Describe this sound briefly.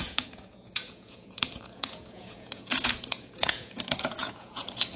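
Irregular clicking, snapping and crackling of 3D-printed plastic as support material is pried and broken away from the printed spool-adapter parts by hand, in quick clusters of sharp clicks.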